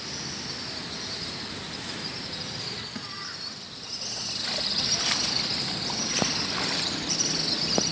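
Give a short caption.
A steady chorus of insects buzzing in a high, wavering band, over the rush of flowing river water.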